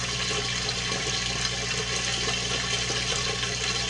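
Steady rushing water with a constant low hum beneath it.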